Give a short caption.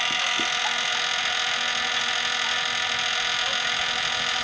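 Mini metal lathe running with a steady, many-toned whine, with a couple of sharp clicks along the way.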